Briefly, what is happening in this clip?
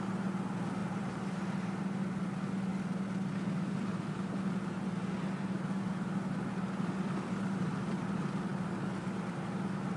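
Steady road and engine noise heard inside a car's cabin while driving on a highway, a constant low drone.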